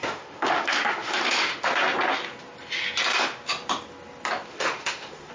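Tools, cables and test leads being handled and moved about on a cluttered workbench: irregular rattling and clattering with sharp clicks, loudest about half a second in and again halfway through.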